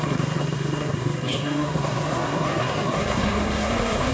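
Mitsubishi Fuso truck's diesel engine running steadily, a low drone with a fine rapid pulse, as it hauls an excavator on a low-loader trailer. A faint brief click about one and a half seconds in.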